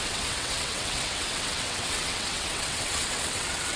Parque de la Ciudadela, Passeig de Picasso, Barcelona, Barcelona, España - Parc de la Ciutadella Fountain Cascade
Water recording made during World Listening Day.
Barcelona, Barcelona, Spain, 18 July 2015